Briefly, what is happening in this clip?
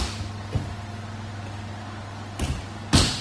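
A child thrown in judo practice landing on tatami mats: several sharp thuds.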